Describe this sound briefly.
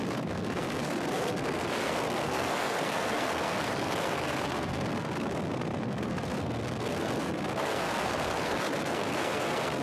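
Loud, steady freefall wind rushing over a helmet-mounted camera's microphone.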